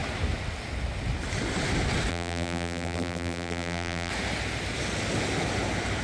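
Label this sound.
ocean waves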